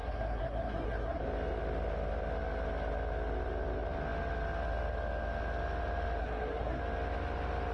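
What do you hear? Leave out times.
Paramotor engine and propeller running steadily in flight.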